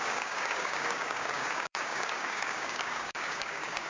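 Audience applauding: dense, steady clapping from a large crowd. The sound cuts out for an instant about two seconds in.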